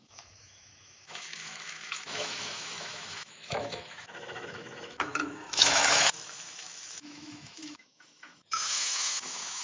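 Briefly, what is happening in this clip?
Food sizzling and frying in hot oil in a frying pan, with stirring, as chopped garlic goes into the pan. It comes as a series of short clips that start and stop abruptly.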